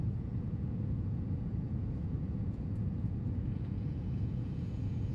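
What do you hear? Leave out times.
Steady cabin roar of an Airbus A320-232 on final approach: airflow and its IAE V2500 engines, with a faint steady hum.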